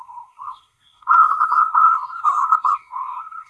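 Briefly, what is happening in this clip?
Zebra dove (perkutut) cooing.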